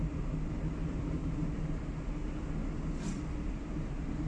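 Steady road and engine noise inside a moving car's cabin, with air rushing past the partly open side window.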